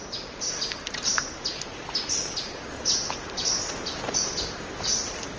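A small songbird chirping repeatedly, short high calls that drop in pitch, about two a second.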